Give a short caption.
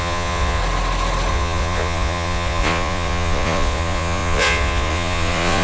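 Side-loading garbage truck running with a steady mechanical hum while its automated arm handles a wheelie bin, with a few sharp clanks.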